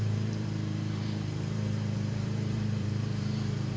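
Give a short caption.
Multirotor drone's motors and propellers humming steadily in flight.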